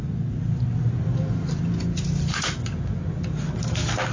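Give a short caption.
Handling noise from an airsoft pistol being unboxed.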